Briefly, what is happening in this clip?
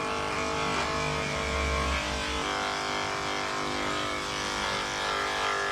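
Electric pet grooming clippers fitted with a #10 blade running steadily while shaving matted fur.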